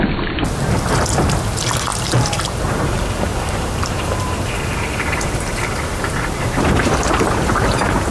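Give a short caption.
Water from a garden hose pouring and trickling onto the wet soil of a potted citrus tree, with several louder swells of splashing.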